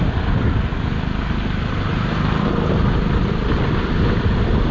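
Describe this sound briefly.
Wind buffeting the microphone of a moving motorcycle, loud and steady, with the bike's running noise beneath it.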